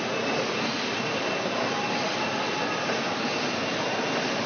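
Victoria side of the Ellenroad horizontal mill steam engine running steadily, its crank, valve gear and rope-grooved flywheel turning, with a faint high whine over the machinery noise.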